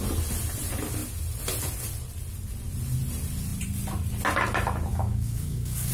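Plastic stand-fan parts being handled and unpacked: light knocks and clatters of the plastic fan guard and blade, with plastic wrapping rustling. The loudest is a short pair of knocks about four and a half seconds in.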